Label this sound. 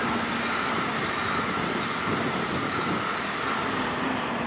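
passenger train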